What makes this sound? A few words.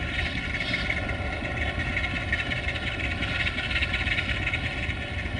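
diesel locomotive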